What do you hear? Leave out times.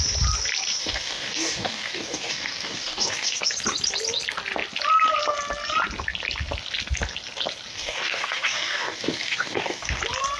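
Fish and prawns deep-frying in hot oil, a steady crackling sizzle.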